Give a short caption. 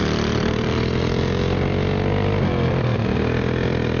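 Small go-kart engine running hard, heard from the kart's own seat, with other karts' engines alongside. Its pitch dips and climbs again several times, as the kart slows for the turns and accelerates out of them.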